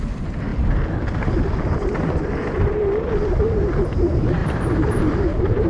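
Wind rushing over the on-bike camera's microphone and knobby tyres rolling and rattling over a hard-packed dirt trail as a Santa Cruz V10 downhill mountain bike descends at speed, with a wavering hum through the middle.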